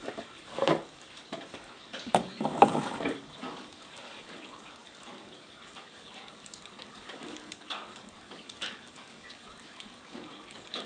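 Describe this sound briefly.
Chickens clucking.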